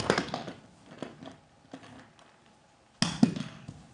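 Short knocks and rustles of a small plastic toy truck being handled and moved across a rug and floor, with a louder clatter a little after three seconds in.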